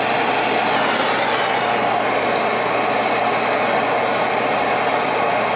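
Propane torch flame burning with a steady hiss as it heats a steel rifle bolt face to flow silver solder.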